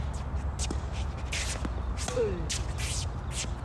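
Tennis rally on a hard court: a faint distant racket strike on the ball about a second in, then a loud close racket strike a little over two seconds in, with shoes scuffing on the court between shots.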